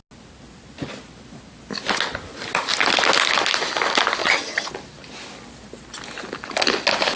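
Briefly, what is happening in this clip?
Crinkly snack packaging being handled, in two spells of rustling and crackling.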